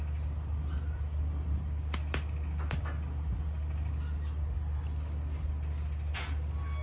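Fabric baby carrier and its snap-on drool pads being handled, with three sharp clicks about two to three seconds in and a softer one near the end. A steady low hum runs underneath.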